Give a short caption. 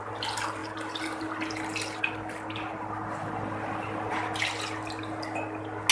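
Cornflour slurry being poured from a bowl into hot milk in a wok while a silicone spatula stirs it, a soft wet sloshing over a steady low hum.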